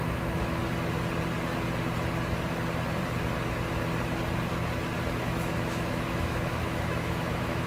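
Steady low hum of a running machine with a faint hiss: room tone. A faint tick comes about five and a half seconds in.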